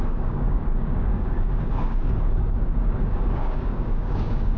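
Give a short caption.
Steady road noise and low rumble inside the cabin of a Subaru Impreza cruising on a highway.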